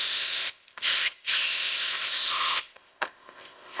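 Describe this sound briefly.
Compressed-air blowgun hissing as it blasts air through the jets of a dishwasher's lower spray arm, clearing out clogged gunk and paper.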